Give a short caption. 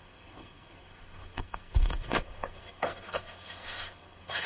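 Handling noises.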